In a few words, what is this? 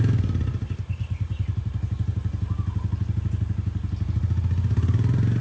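motorcycle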